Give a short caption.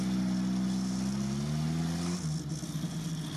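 Off-road SUV engine running at low revs in mud.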